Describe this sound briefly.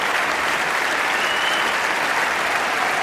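Large concert-hall audience applauding steadily, a dense even clapping.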